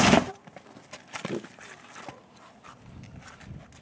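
A brief bit of voice in the first half second, then near silence with a few faint, scattered clicks.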